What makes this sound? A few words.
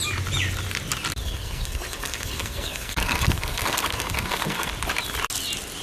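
plastic bag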